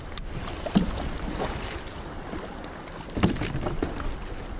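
Choppy water slapping and splashing against a Hobie kayak's hull, with wind rumbling on the microphone. Two louder splashes stand out, about a second in and about three and a half seconds in.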